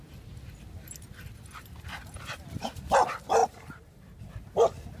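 Dog barking in short, sharp yips: a few faint ones about one and a half seconds in, then three loud ones in the second half.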